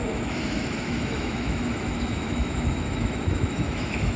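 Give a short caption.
Two JR Kyushu 811 series electric trains pulling slowly out of the station together, with a low rumble of wheels and motors and a thin steady high whine.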